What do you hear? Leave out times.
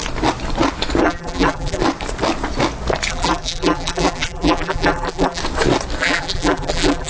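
Biting and chewing bamboo shoots, a steady run of crisp, wet crackles throughout, mixed with the fibrous shoots being torn apart by hand.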